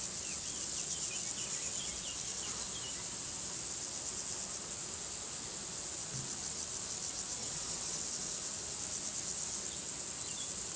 Ontex, France - Prairie stridulante
Une prairie aux hautes herbes sèches non cultivée. Symphonie de criquets et sauterelles.
France métropolitaine, France